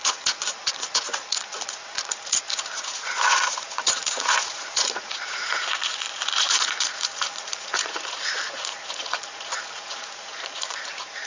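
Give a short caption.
Potting soil crunching and rustling as small sedum plants are pressed into a glazed ceramic pot by fingers and a bamboo stick, with scattered sharp clicks and taps.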